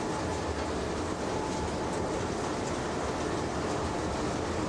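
A moving train heard from inside the locomotive cab: a steady, loud din of the locomotive running and wheels on the rails, with a deep rumble underneath.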